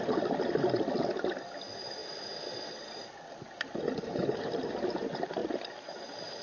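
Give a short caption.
Scuba breathing through a regulator, heard underwater.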